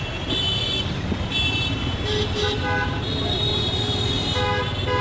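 Busy city street traffic: a steady rumble of engines with several car horns honking in short blasts one after another, and a two-part honk near the end.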